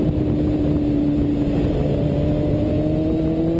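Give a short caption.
Sport motorcycle engine heard from an onboard camera, running hard with its pitch rising and falling as the rider works the throttle, over a steady rush of wind.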